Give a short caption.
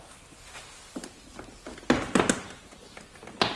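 Plastic retaining clips of a car's door trim panel popping out of the door one after another as the panel is pulled off: about six loud sharp snaps spread through the time, with smaller plastic knocks between.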